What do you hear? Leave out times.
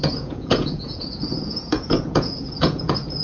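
Truck camper lift mechanism being hand-cranked down.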